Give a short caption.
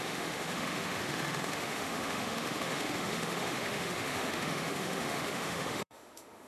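Close-range noise of a Marine CH-53 heavy-lift helicopter running on the ground, its rotor and turbines making a loud, even roar.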